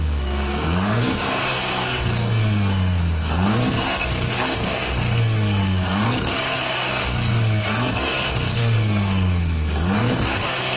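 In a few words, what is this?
car engine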